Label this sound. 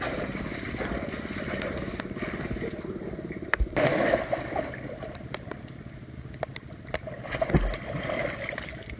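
water splashing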